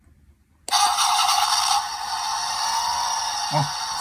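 Capsule-toy push-button engine starter playing its recorded car engine-start sound through its tiny speaker. It comes on suddenly about a second in, is loudest for the first second, then runs on steadily. It sounds thin and tinny, with no low end.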